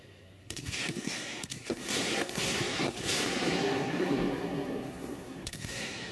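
World Class Fireworks 'Trigger Happy' 500-gram cake firing: a string of about eight sharp bangs as its shots go off, with a steady crackling hiss between about one and a half and four and a half seconds in.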